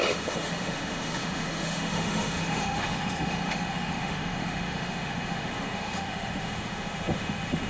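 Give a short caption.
JCB 540-140 telehandler's diesel engine running steadily while the machine creeps forward and steers, with a steady whine that shifts slightly in pitch a few times.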